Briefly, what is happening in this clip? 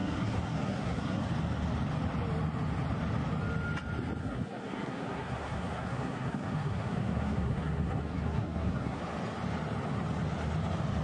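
Channy 930 combine harvester running steadily under load while it cuts and threshes ripe paddy: a constant engine drone with dense mechanical noise over it, unbroken throughout.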